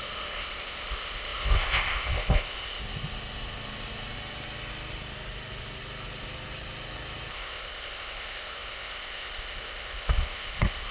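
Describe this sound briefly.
Radio-controlled lawn mower's engine idling steadily in the distance.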